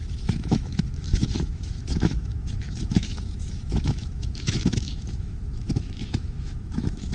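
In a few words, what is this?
footsteps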